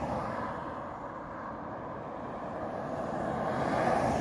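A road vehicle passing on the highway: its tyre and road noise swells to a peak about four seconds in, then fades.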